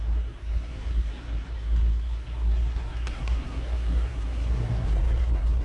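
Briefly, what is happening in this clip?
Wind buffeting the microphone on a moving Leitner detachable six-pack chairlift: a heavy, gusting low rumble.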